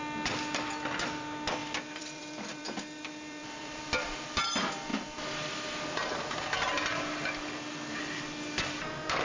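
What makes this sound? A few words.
metal knocking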